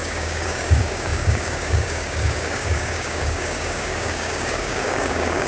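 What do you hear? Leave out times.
Steady rain, an even hiss.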